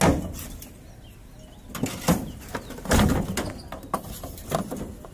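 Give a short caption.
Irregular knocks, taps and handling sounds from PVC electrical conduit and fittings being worked on slab formwork.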